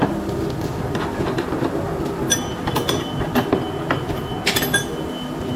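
Scattered light metal clicks and clinks, a few sharper ones about two and a half and four and a half seconds in, as a boring head's taper tool holder is pushed into a milling machine spindle and secured by hand.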